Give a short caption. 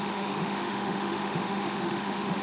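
Laser cutter rastering through a stack of paper sheets, its extraction fan running.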